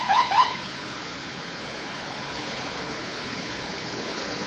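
A quick run of high-pitched laughter, about five short 'ha' syllables in under a second. After it, only steady outdoor background noise.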